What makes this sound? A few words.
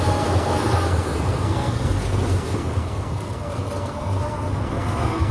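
engine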